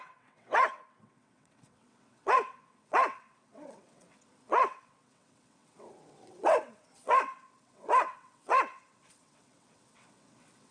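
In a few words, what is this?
dog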